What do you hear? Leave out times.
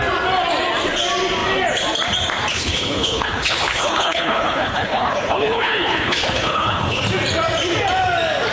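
Basketball game in a gym: a basketball bouncing on the hardwood court, with the voices of players and spectators echoing in the hall.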